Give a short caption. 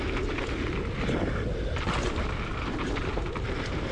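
Wind rushing over the microphone of a ride camera on a mountain bike descending a dirt bike-park trail, mixed with the tyres and bike clattering over the dirt. The noise is steady and loud, with a few brief dips.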